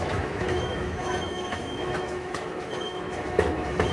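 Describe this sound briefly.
Miniature park train rolling along its track: a steady rumble from the wheels, with sharp clicks over the rail joints and a thin, high wheel squeal.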